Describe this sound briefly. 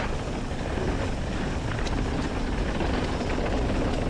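Mountain bike descending a fast dirt trail at speed: a steady rush of wind on the action camera's microphone with tyre rumble, and a few sharp clicks and rattles from the bike over bumps.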